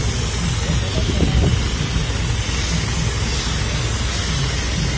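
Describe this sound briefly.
ACE 12XW pick-and-carry crane's diesel engine running steadily at close range.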